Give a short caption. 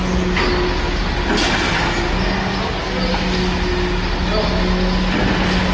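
City street ambience.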